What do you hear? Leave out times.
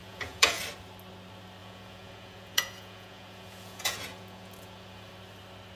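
Metal tongs knocking and clinking against a metal grill tray and a ceramic plate while grilled chicken breasts are moved across.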